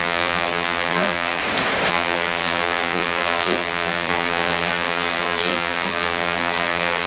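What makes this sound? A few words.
screwdriver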